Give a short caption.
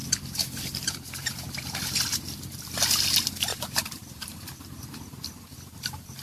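Hands groping and splashing in shallow muddy paddy water: a run of small sloshes, trickles and drips.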